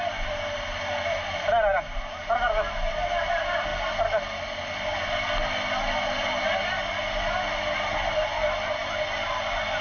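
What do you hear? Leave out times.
An engine running steadily under the voices of a crowd of people.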